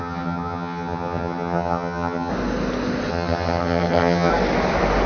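Road traffic on a wet street: a passing vehicle's engine and tyre hiss swell near the end, with brief snatches of voices in the background.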